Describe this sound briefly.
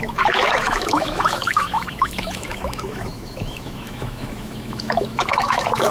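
Kayak paddle strokes in calm water.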